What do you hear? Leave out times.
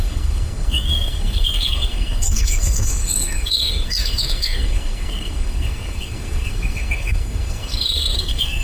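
Wild songbirds singing outdoors in a spring morning chorus: short, varied high phrases come one after another with brief gaps. A low rumble runs underneath.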